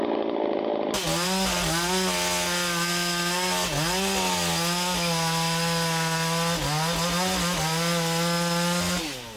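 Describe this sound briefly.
Chainsaws running at high revs. For the first part the sound is dense and hissy.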